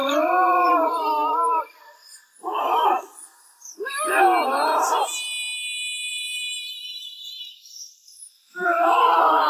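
A singer's long, wavering sung notes in short phrases with pauses between, and high held instrumental tones in the gap before the last phrase begins about a second before the end.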